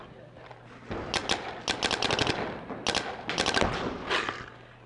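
Paintball markers firing rapid strings of shots, several quick bursts starting about a second in and dying away near the end.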